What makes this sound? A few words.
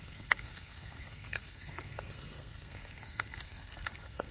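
birds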